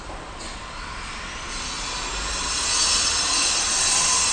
recorded june 4, 2008. - project: "hasenbrot - a private sound diary"